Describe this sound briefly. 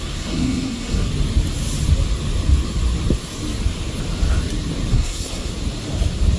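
Low, uneven rumble of wind and handling noise on a phone microphone as it is carried up steel stairs.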